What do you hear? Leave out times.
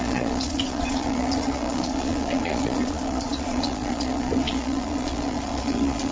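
Garlic and shallot slices frying in oil in a non-stick pot: a steady sizzle with scattered pops and a few clicks of the wooden spoon stirring, over a steady low hum.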